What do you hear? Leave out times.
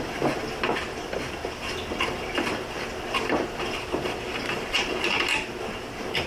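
Phillips screwdriver working the small screws out of a 1967 Mustang's metal instrument cluster and bezel, with irregular sharp metallic clicks and clinks as the screws, tool and cluster are handled on a tabletop.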